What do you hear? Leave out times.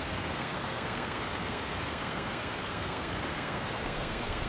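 Pink noise test signal at a steady level.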